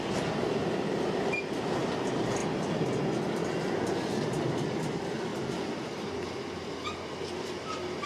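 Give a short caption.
Freight train of enclosed car-carrier wagons rolling past.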